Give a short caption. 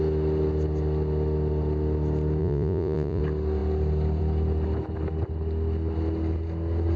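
Outboard motor running steadily at speed, driving an inflatable PVC boat.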